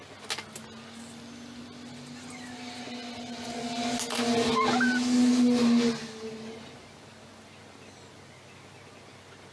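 A motor vehicle passing by: a steady engine hum that builds over several seconds and fades out about six and a half seconds in. There are two sharp clicks, one early and one near the loudest point.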